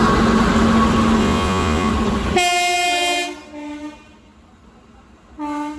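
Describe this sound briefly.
Twin WAG9 electric locomotives passing close, with loud, even running noise and a steady hum.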